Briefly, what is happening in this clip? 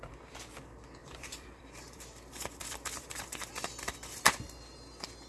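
A deck of cards shuffled in the hands: a steady run of small, irregular clicks and ticks as the cards slide and flick against each other.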